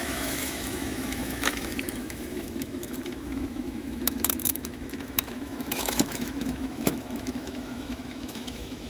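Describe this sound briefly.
Small plastic and wooden model-railway accessories being handled and dropped into a plastic bin: a scattering of sharp clacks and knocks.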